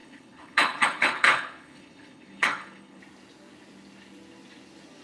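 An egg knocked against a glass bowl to crack its shell: four quick taps about half a second in, then one more a little later.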